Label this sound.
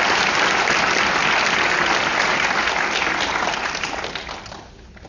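applause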